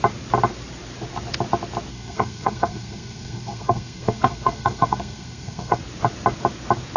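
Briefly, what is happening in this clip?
Dwarf hamster gnawing a cheese chew made of wheat gluten, dried rice and corn.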